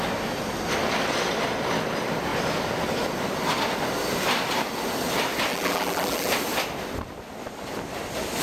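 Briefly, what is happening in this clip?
A Budd-built R32 stainless-steel subway train pulls into an underground station with a loud rumble and its wheels clattering over the rail joints.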